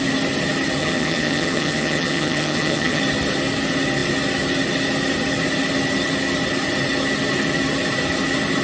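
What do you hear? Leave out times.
Pet-grooming stand dryer running: a steady motor hum with a thin high whine above it, unchanging.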